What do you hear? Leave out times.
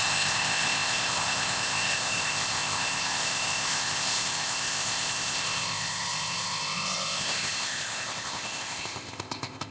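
Shindaiwa 59cc two-stroke chainsaw running steadily with the bar held clear of the wood.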